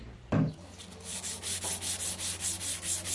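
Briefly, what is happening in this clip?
Steel axe head being hand-sanded with P400 silicon carbide sandpaper.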